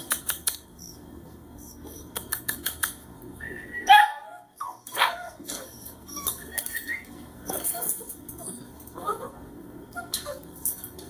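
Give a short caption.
A litter of puppies yipping and whining.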